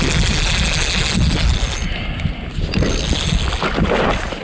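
Wind rushing over the microphone, then a scatter of short clicks and knocks from a spinning reel and rod being handled.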